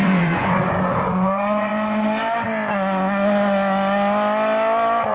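Peugeot 106 rally car's engine taking a corner and then accelerating away, its note climbing steadily through one gear before a quick upshift about four and a half seconds in.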